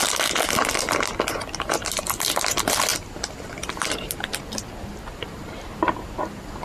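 Foil trading-card pack wrapper crinkling as it is torn open, a dense crackle for about three seconds. After that come a few light clicks and rustles as the cards are slid out of the pack.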